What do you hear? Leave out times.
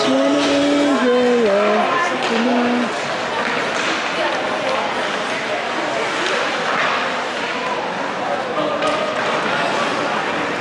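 Ice hockey rink during play: spectators' voices and calls from the stands over the scrape of skates and the clatter of sticks and puck against the boards.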